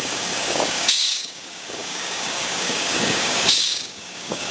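Pneumatic control valve positioner venting air from its actuator in two short hissing bursts, about a second in and near the end. Each burst comes as the milliamp signal is stepped down and the valve strokes down. A steady fainter air hiss runs underneath.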